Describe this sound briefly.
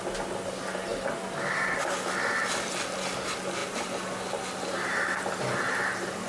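Metal spoon clicking against the pan as chana dal vada batter is dropped and spread in shallow hot oil, over light sizzling.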